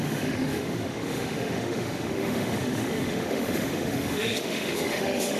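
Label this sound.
motorcycle engines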